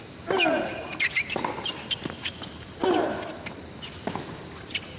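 Tennis rally on a hard court: sharp racket strikes and ball bounces every half second to second and a half. A player's grunt, falling in pitch, comes with the shots about half a second in and again about three seconds in.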